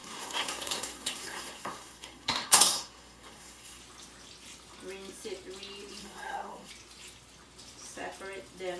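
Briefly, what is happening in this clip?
Kitchen clatter: dishes and metal utensils knocking together in a few scattered sharp clanks.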